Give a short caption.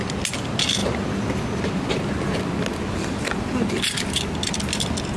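A utility knife cutting open a cardboard toy box, with the box being handled.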